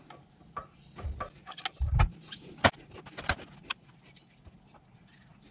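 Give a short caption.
Metal parts and hand tools being handled while a 12-volt anchor winch motor's armature is set into its housing.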